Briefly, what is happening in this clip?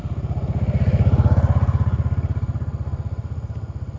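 Motorbike engine passing by.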